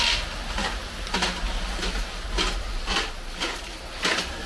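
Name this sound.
footsteps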